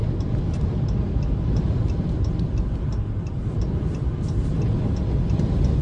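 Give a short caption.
Steady, heavy rumble of a vehicle driving on a highway in a gale: wind buffeting and road noise, with faint light ticks over it.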